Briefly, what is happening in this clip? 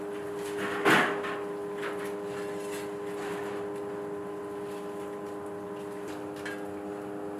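A steady machine hum with several fixed tones runs throughout. Over it come scattered knocks and clanks of metal and wood as a wood fire under a large cooking pot is stoked with an iron rod.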